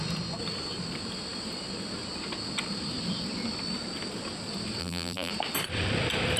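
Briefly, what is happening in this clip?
Short metallic clinks and taps of hand tools working on a Honda Activa scooter's cylinder head and rocker arms during valve-train assembly, scattered irregularly, over a steady high-pitched background drone.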